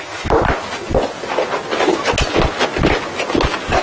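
Footsteps on a hard floor: a run of short, uneven steps.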